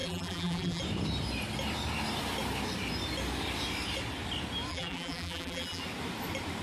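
Road traffic passing close by, including a minibus and cars, as a steady low engine rumble. Many small birds chirp over it throughout, and a faint regular ticking runs underneath.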